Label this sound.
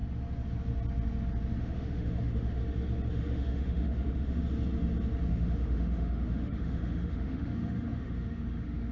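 engine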